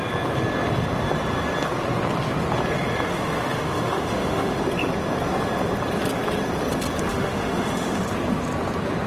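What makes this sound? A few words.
tram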